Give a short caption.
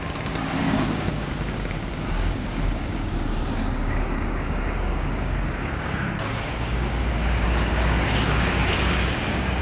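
Trucks passing close by, engine rumble and tyre noise building up as they go past. Late on, one engine note falls in pitch as a truck goes by.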